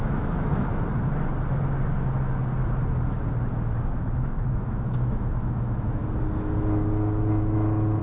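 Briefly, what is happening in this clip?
R56 Mini Cooper S's turbocharged 1.6-litre four-cylinder engine heard from inside the cabin while driving, its note rising under acceleration several times and dropping back in between.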